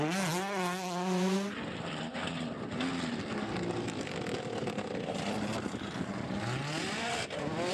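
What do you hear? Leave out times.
Turbocharged four-cylinder rally cars, among them a Peugeot 208 T16 and a Mini, driven flat out in several short passes. The engines rev hard, and their pitch climbs and drops again and again through gear changes and lifts.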